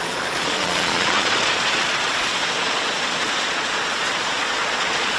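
Heavy rain pouring down in a steady, even hiss that begins abruptly.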